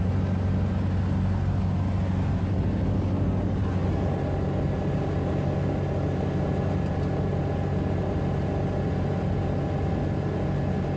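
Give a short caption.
A light high-wing aircraft's piston engine and propeller running steadily, heard from inside the cockpit: a loud, even low hum over a rush of air noise.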